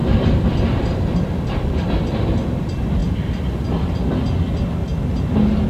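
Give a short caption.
Long freight train of empty trash container cars rolling past a grade crossing, a steady rumble of wheels on rail with some clickety-clack, heard from inside a car.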